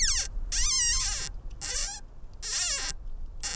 Tree rubs against a wooden fence in the wind at the Research Station.
East of England, England, United Kingdom, 2 April 2022, ~14:00